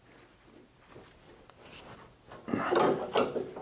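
Wrench working the nut on a front strut rod under the car: a short run of metallic clicks and scrapes starting about two and a half seconds in, after a quiet stretch.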